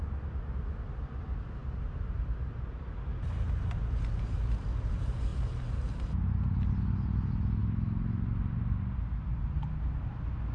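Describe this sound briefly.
Road traffic going round the roundabout: vehicles passing with a low engine and tyre rumble that swells and eases several times.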